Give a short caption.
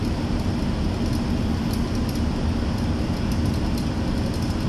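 Steady background hum and hiss of a ship's bridge with its equipment running, a constant low drone with a steady mid-low tone and no distinct events.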